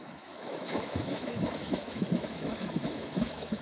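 People swimming and splashing in a shallow river pool: irregular slaps and splashes of water, busier from about a second in.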